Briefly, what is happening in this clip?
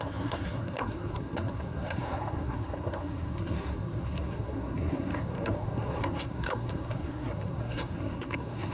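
Scattered sharp clicks and taps from a hand screwdriver working the mounting screws of a plastic tail-light assembly as they are tightened by hand. A steady low rumble runs underneath.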